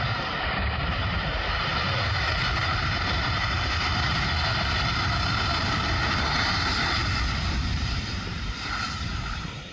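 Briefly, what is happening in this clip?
Boeing 777 freighter's twin GE90 jet engines running loud as the aircraft rolls out on the runway after landing.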